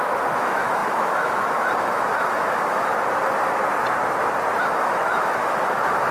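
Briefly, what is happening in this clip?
A large flock of geese honking in a dense, steady, distant chorus, many calls overlapping with no breaks.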